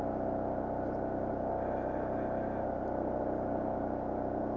Tallinn, Baltijaam market wall ventilation - Tallinn, Baltijaam market wall ventilation (recorded w/ kessu karu)
hidden sounds, contact mic recording of a metal wall along the market at Tallinns main train station.